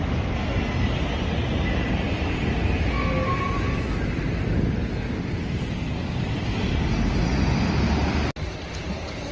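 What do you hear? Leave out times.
Outdoor city street ambience.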